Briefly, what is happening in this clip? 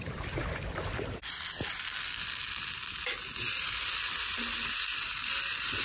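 Diced nectarines frying in a small cast-iron skillet on a wood stove: a steady sizzle with the scrape of a wooden spatula stirring.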